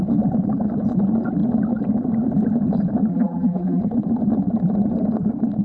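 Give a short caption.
Underwater wet welding arc, heard through the water: a steady, loud buzzing and bubbling hiss as the electrode burns against the steel plate.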